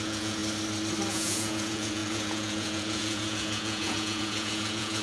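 A machine's motor running steadily with a constant low hum.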